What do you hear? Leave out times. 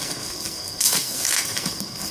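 Steady high insect drone.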